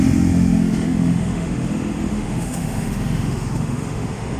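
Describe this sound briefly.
Light street traffic.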